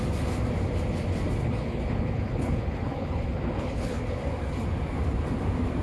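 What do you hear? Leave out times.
Toei 5500-series subway train running in the tunnel, heard from inside the car: a steady, loud rumble of wheels and running gear.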